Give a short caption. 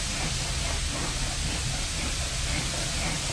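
Steady sizzling hiss of food frying, over a low steady hum.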